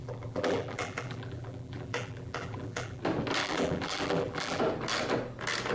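Hand nut driver turning a mounting screw into a snowblower's plastic shroud: a few light clicks, then a run of quick scraping turns from about three seconds in.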